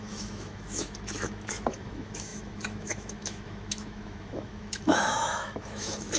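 Close-up eating sounds: fingers tearing meat off a cooked sheep's head, with scattered small clicks, smacks and chewing. A louder half-second mouth noise comes about five seconds in, over a faint low steady hum.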